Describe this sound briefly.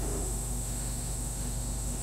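Electric nail file (e-file) running steadily with a large flame diamond bit as it works along the cuticle, heard as a faint, even high-pitched whine.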